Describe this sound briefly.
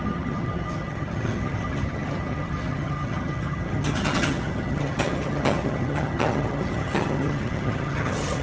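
Freight train of tank wagons rolling past at speed: a steady rumble with wheels clattering over the rail joints.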